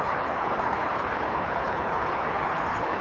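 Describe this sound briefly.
Steady rushing of a river.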